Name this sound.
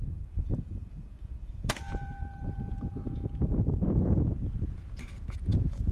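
air rifle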